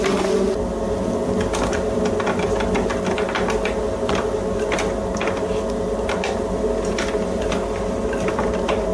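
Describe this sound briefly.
Electric potter's wheel humming steadily while a metal trimming tool scrapes and clicks against a leather-hard clay bowl, shaving off curls of clay.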